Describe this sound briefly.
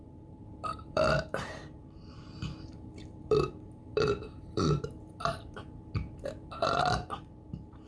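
A woman burping over and over.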